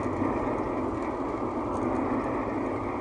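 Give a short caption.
Steady road and engine noise of a car driving along, heard from inside the cabin. It is an even rumble with tyre hiss that neither rises nor falls.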